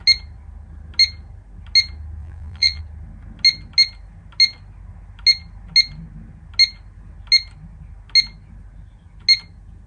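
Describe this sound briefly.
Pyronix LCD alarm keypad beeping as its buttons are pressed during zone programming: about eighteen short, high single beeps at an uneven, keying pace.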